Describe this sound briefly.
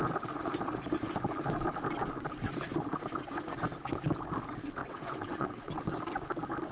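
Water rushing and splashing along the hull of a Santana 525 sailboat under sail, mixed with wind noise, as a steady unbroken wash.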